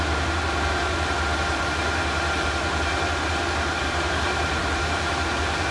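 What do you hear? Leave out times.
Small induction heater running steadily while melting bronze: an even hiss and hum with a thin high whine held at one pitch.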